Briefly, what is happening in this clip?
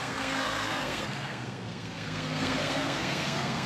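Stock cars racing around an oval track: a pack of engines running loud and steady as cars pass by.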